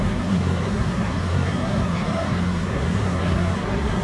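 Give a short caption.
A steady low engine-like hum runs throughout, under the indistinct chatter of a crowd of voices.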